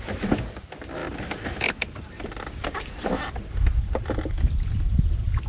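Small rowboat being paddled along a channel: scattered knocks and creaks from the hull and paddle, with a low rumble building about three and a half seconds in.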